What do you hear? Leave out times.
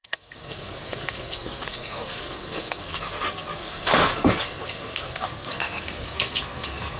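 Steady, high-pitched chorus of insects.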